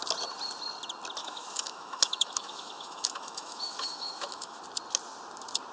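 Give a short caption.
European greenfinches pecking and cracking sunflower seeds from a dried sunflower head: a dense, irregular patter of sharp clicks and taps.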